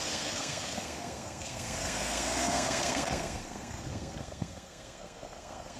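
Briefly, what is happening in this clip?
Jeep Wrangler's 3.8-litre V6 revving in repeated swells as it pushes through deep snow, with the hiss and churn of its tires in the snow.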